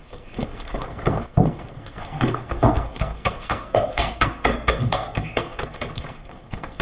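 Wire balloon whisk beating thick batter in a glass bowl, its wires clicking rapidly and unevenly against the glass.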